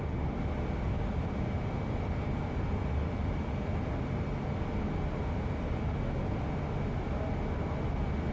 "Night on west terrace April 1st" Soundscape
Chapter XXX of Ascolto il tuo cuore, città, I listen to your heart, city
Wednesday April 1stth 2020. Fixed position on an internal terrace at San Salvario district Turin, three weeks after emergency disposition due to the epidemic of COVID19. Different position as previous recording.
Start at 10:52 p.m. end at 11:39 p.m. duration of recording 47'02''.